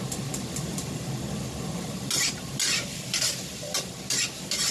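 Spatula scraping and stirring vegetables in a stainless steel wok as they stir-fry over a gas flame, with a faint sizzle. A steady low hum runs underneath, and about halfway through come about six sharp scrapes against the pan.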